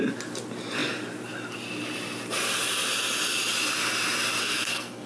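A drag on a sub-ohm vape with a freshly built dripping atomizer: a steady hiss of air drawn through it, with a faint thin whistle, lasting about two and a half seconds from about two and a half seconds in and stopping abruptly.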